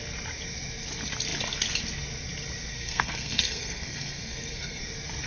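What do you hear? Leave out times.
Tap water running steadily into a sink, with scattered splashes as a face is washed with cleanser and rinsed.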